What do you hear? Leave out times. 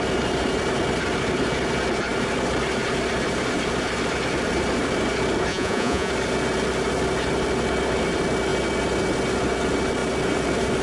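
A compact tractor's diesel engine runs steadily under load while the steel land plane behind it drags and scrapes loose gravel, a continuous grinding rasp.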